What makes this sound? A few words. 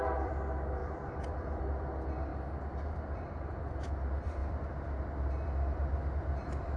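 train horn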